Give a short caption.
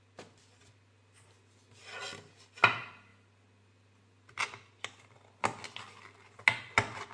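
Hard 3D-printed ABS plastic case parts being handled and fitted together: scattered scraping and rubbing with sharp clicks and knocks.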